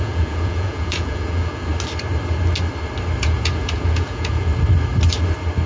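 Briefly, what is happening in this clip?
Air conditioner running with a steady low hum, while a metal spoon clinks sharply against a bowl again and again as hot soup is scooped and eaten.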